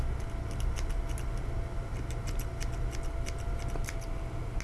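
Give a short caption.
Barber's scissors snipping over and over in quick, irregular runs of crisp clicks, with a faint steady hum underneath.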